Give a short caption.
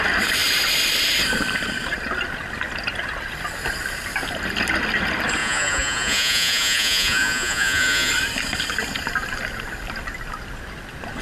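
Scuba regulator breathing underwater.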